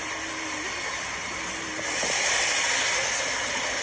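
Truck driving along, heard from inside the cab: steady road and wind noise that swells louder about two seconds in, then settles.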